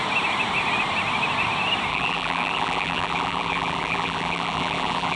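Flock of ringed plovers calling together: a continuous chatter of many short, high, upturned whistles overlapping one another, over a steady hiss.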